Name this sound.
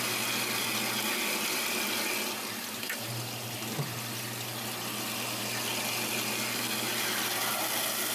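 water tap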